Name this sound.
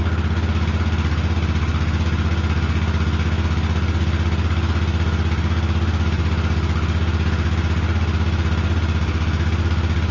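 ATV engine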